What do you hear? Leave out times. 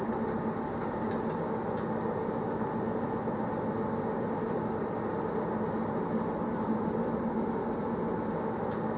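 Train running along the track: a steady rumble with a constant low hum.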